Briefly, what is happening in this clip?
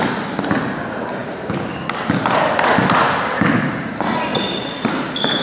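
Basketball being dribbled on a hardwood gym floor, the bounces echoing in a large hall, with short high sneaker squeaks and the voices of players and onlookers throughout.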